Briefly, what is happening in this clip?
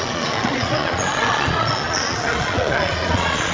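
A basketball bouncing on a hardwood gym floor during a game, with a steady mix of players' and spectators' voices in the large, echoing hall.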